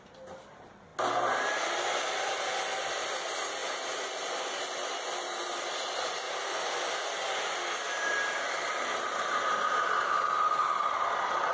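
Bosch GCO 2000 cut-off saw running at full speed as its disc cuts through a 14 cm wooden board. The loud, steady machine noise starts abruptly about half a second in and grows a little louder near the end.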